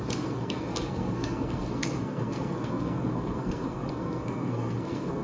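Eating sounds: soft, irregular wet clicks and smacks of chewing food, over a steady low background hum.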